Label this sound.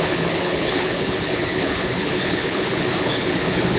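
background noise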